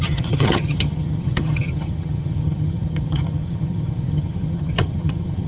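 Scattered light clicks and taps of small tools and camera parts being handled during a camera teardown, about six in all, the sharpest about four and a half seconds in.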